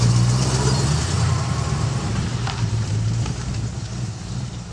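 The 5-litre fuel-injected Ford Mustang V8 in a 1954 Ford F100 pickup runs at low speed as the truck drives off. The engine note stays steady and grows gradually fainter.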